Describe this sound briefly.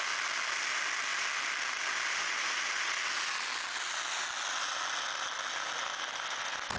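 A giant string of about 10.8 million firecrackers going off, the bangs so dense that they merge into one continuous crackle.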